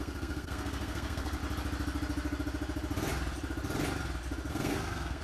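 The air-cooled single-cylinder four-stroke engine of a brand-new Honda CRF110F pit bike idles steadily on its very first run. From about halfway through, the throttle is blipped several times in short revs.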